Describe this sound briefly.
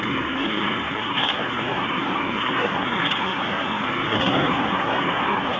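Steady outdoor background noise through the nest webcam's microphone.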